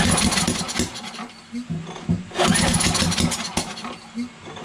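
Recoil starter pulled twice on a Craftsman 8 hp snowblower engine: each pull cranks the engine for about a second in a quick run of pulses, and it does not catch. The owner suspects the ignition timing is off, perhaps from a sheared flywheel key, or bad valves.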